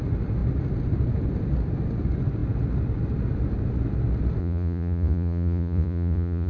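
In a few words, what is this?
jet engine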